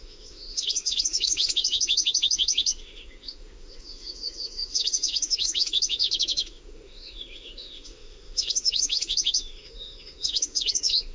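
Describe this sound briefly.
European goldfinch (Carduelis carduelis) singing.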